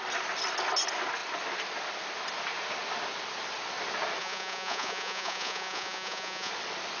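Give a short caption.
Hitachi Zaxis 250 LCN excavator and Volvo A25D articulated dump truck running steadily, with about four loud bursts of rocks clattering as the bucket loads the truck's dump body.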